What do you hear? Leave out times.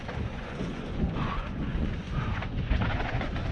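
Mountain bike descending a rough dirt singletrack: tyres rumbling over the ground and the bike rattling with many small clicks over bumps, under steady wind buffeting on the GoPro's microphone.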